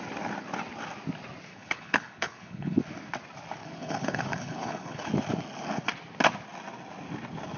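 Skateboard wheels rolling on pavement, with sharp clacks of the board hitting the ground: three in quick succession about two seconds in and a loud one past six seconds.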